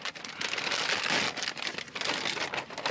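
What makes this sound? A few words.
plastic bag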